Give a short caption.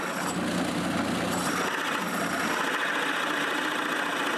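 Drill press running, its wide bit boring a shallow hole into a walnut block: a steady motor and cutting noise.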